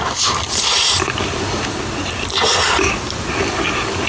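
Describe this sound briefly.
A person chewing mouthfuls of rice and vegetables eaten by hand, with small wet mouth clicks and smacks and a few louder bites.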